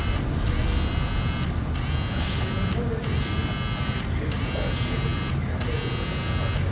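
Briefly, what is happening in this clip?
Smartphone vibrating with an incoming call.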